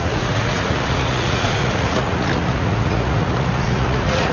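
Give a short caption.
Steady traffic-like street noise with a low hum. Through it come a few short knocks and scrapes as a long knife cuts through and splits open a large jackfruit.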